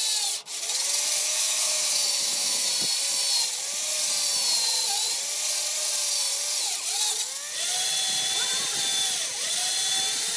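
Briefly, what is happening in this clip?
Heavy electric hand drill boring through a steel truck chassis rail. Its motor whines steadily and sags in pitch each time the bit bites under load.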